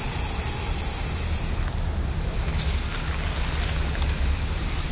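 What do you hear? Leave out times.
An Indian rock python hissing.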